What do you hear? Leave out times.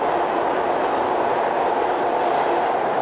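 Steady running noise of an SMRT C151 metro train, heard from inside the car: wheels on rail and the running gear at an even level, with no pitch change.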